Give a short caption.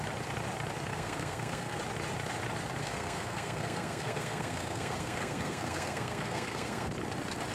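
Truck-mounted rotary snow blower running under load, its engine working as the spinning auger chews through deep snow and blows it out the chute, making a steady rushing, churning noise.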